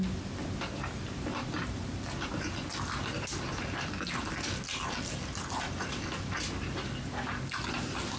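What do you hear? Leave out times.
A person eating fried rice with his hand, close-miked.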